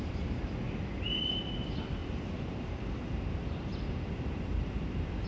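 Low, steady rumble of railway station background noise, with one high held tone starting about a second in and lasting about a second, and a few faint short chirps later.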